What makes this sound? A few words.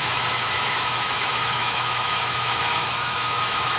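die grinder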